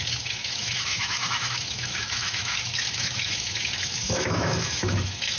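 Mussel shells being scrubbed clean by hand under a running kitchen faucet: a quick, scratchy scrubbing over the steady splash of tap water into a stainless steel sink. The water splashes louder for about a second around four and a half seconds in.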